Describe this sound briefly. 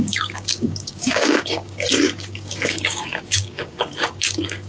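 A person chewing and biting into a Cajun-sauced seafood boil: many short, irregular mouth sounds.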